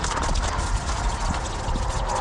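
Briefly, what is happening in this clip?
Aerosol spray paint can hissing in bursts with short breaks as flat black paint is sprayed onto a metal tool box, over wind rumbling on the microphone and a few small clicks.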